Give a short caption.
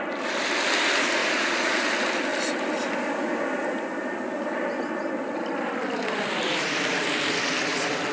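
A droning hum with several overtones.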